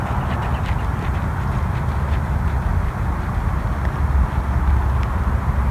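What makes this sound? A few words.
footsteps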